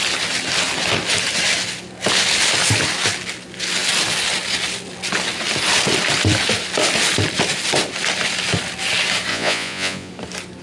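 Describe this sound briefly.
Thin plastic shopping bags rustling and crinkling as a hand rummages through them and pulls out purchases, with a few light knocks of packaging.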